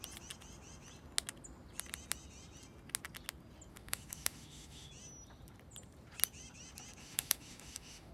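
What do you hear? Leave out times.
Eastern gray squirrel chewing dried corn kernels: sharp crunching clicks come irregularly throughout. Songbirds sing in the background in repeated phrases of quick high notes.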